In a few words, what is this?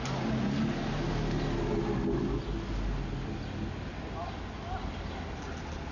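car engine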